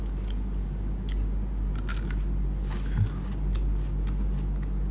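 A man biting and chewing something crunchy: a scatter of short crisp crunches over a low steady hum.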